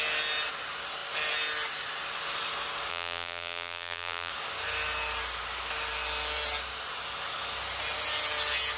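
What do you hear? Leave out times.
Electric angle grinder running, its abrasive disc grinding the steel pipe and flange of an exhaust test pipe to prep them for welding. A steady motor whine with repeated short, louder scraping bursts as the disc is pressed onto the metal.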